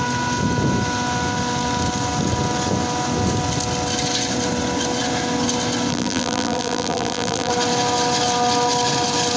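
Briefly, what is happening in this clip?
Self-propelled forage harvester running steadily as it cuts and chops standing maize, a steady whine over the engine noise, with the tractor alongside.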